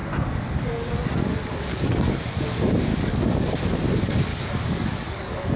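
Wind buffeting a phone microphone in irregular gusts, over the low rumble of a departing jet airliner climbing away. From about halfway there is a faint, repeated high chirping.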